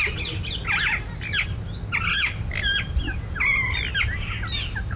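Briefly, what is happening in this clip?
Many birds calling and chirping rapidly, short sharp notes and gliding calls overlapping.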